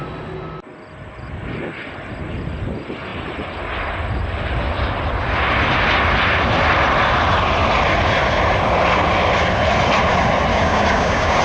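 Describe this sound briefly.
Boeing 747 freighter's jet engines running at low power with a steady whine over the rush as the jet rolls on the runway.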